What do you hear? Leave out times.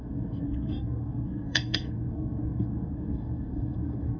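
Scattered short metallic clicks and snips of scissors and long tweezers working moss into a glass terrarium jar, over a faint steady low hum.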